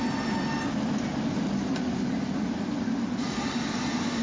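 Tatra T3 trams passing close by on street rails, a loud, steady rumble of wheels and running gear.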